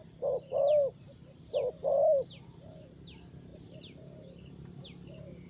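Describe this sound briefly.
Spotted dove cooing: groups of short, low, rolling coo phrases.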